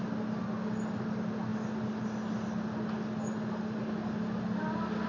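Steady background noise with a constant low hum, and two short, high-pitched chirps about two and a half seconds apart.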